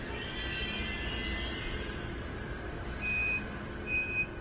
leipzig, main station, track 10, train driving in
atmosphere at leipzig main station - distant announcement, passengers pass by, a train driving in
soundmap d: social ambiences/ listen to the people - in & outdoor nearfield recordings
15 June 2009, ~10:00